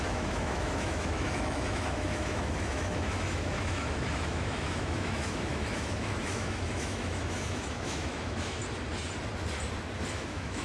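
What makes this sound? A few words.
freight train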